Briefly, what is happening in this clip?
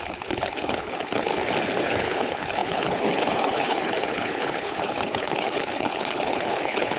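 Rain falling on a clear plastic sheet: a dense, rapid ticking of drops over a steady hiss, with small waves breaking on a pebble beach.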